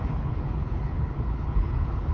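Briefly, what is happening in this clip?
Steady low rumble of road and engine noise inside the cabin of a moving car.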